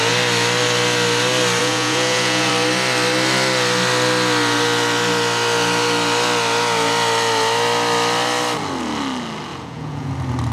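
Pro stock four-wheel-drive pulling truck's engine held at high, steady revs under full load while dragging the pulling sled. About eight and a half seconds in, the revs fall away quickly as the truck comes off the throttle at the end of its pull.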